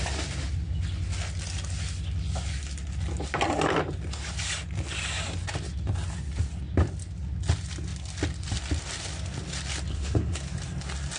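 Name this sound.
kitchen utensils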